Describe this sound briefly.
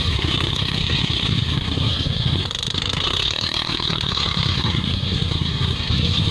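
ATV engines idling with a steady rapid low pulse.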